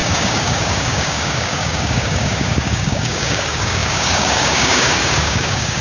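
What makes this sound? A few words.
surf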